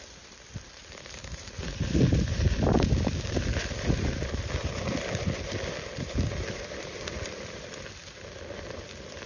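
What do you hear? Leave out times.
Chicken and pork sizzling over a charcoal grill, with fat crackling and flaring on the hot coals as a steady hiss. Several low rumbles come and go.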